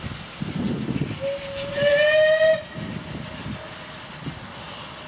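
Steam locomotive whistle from the Battle of Britain class engine 34070 Manston: one blast of about a second and a half about one and a half seconds in, rising slightly in pitch, with a fainter held tail after it. Low, gusty rumbles of wind on the microphone come and go underneath.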